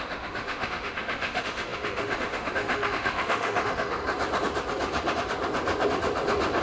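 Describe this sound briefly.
Gresley A3 Pacific steam locomotive Flying Scotsman approaching under steam, growing steadily louder throughout. Its rapid three-cylinder exhaust beats come with the rattle of the train on the rails.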